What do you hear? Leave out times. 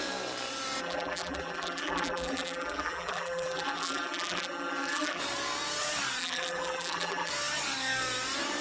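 Nitro engine and rotors of an Outrage Velocity radio-controlled helicopter flying aerobatics. The engine whine rises and falls in pitch over and over as the helicopter swings through its manoeuvres.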